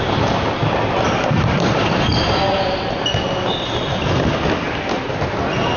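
A futsal ball being kicked and bouncing on an indoor court in a large hall, with a few sharp knocks about one and a half to three and a half seconds in. Short high squeaks, likely players' shoes on the court, come and go throughout.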